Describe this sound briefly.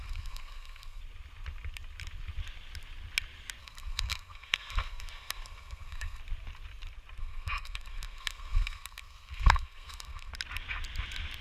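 Giant Reign mountain bike ridden fast down a dry dirt and loose-gravel trail, heard from a helmet-mounted camera: wind buffeting the microphone as a heavy rumble, tyres rolling over gravel, and frequent clicks and knocks from the bike rattling over bumps.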